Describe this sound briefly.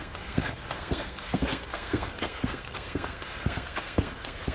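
Footsteps walking steadily on a paved station platform.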